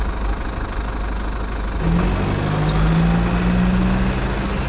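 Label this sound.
van engine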